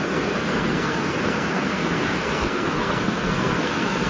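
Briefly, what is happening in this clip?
Steady rushing of flowing creek water.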